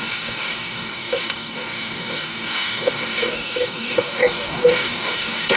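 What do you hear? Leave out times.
Sliced bell peppers and onions sizzling faintly in a cast iron skillet while a slotted spatula stirs them.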